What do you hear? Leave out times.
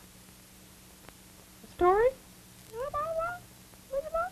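A puppeteer's voice making short, wordless squeals that glide upward in pitch: the baby talk of a baby dragon puppet. There are four calls.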